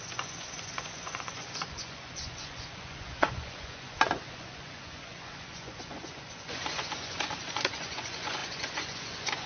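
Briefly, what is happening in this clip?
Bamboo poles knocking and clicking against each other as they are handled and fitted into a frame, in scattered sharp knocks, some in quick clusters.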